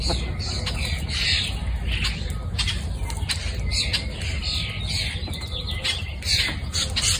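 Chickens calling: a run of short, high chirps and squawks, several a second, over a low steady rumble.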